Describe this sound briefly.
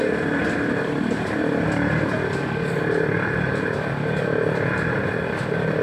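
Coconut oil mill crushing coconut, running with a loud, steady machine noise that does not change.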